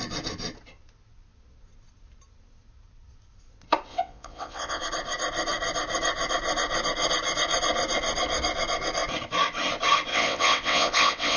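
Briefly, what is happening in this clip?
Hand filing steel from old pruning shears with metal files, rasping stroke after stroke against the steel. It starts with a few light clicks and taps.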